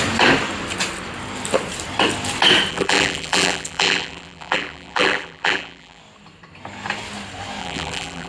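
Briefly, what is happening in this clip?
Hand tools clicking and knocking on steel reinforcing bar.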